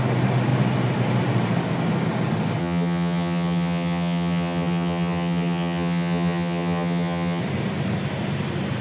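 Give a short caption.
Piper light aircraft's piston engine and propeller droning steadily, heard inside the cabin on the approach to land.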